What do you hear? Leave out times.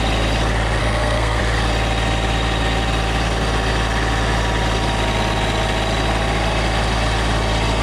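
An engine running steadily at a constant speed, with a deep hum.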